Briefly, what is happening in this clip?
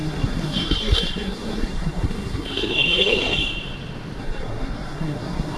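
Road traffic passing: a steady rumble of cars and motorcycles.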